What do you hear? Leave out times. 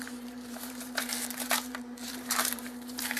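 Paper pages of a spiral-bound Cricut cartridge handbook being flipped and handled: repeated short rustles and soft clicks of the pages, over a steady low hum.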